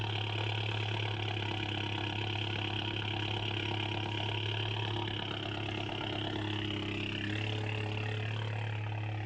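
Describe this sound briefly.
MK7 Volkswagen GTI's turbocharged 2.0-litre four-cylinder cold-starting through a Borla exhaust.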